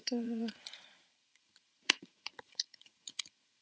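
A short hummed vocal sound at the start, then a scattering of soft, quiet computer keyboard and mouse clicks about two seconds in, as code is pasted into an editor and run.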